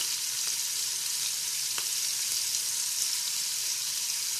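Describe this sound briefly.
Prawns frying in hot coconut oil in a pan: a steady sizzle with scattered small pops.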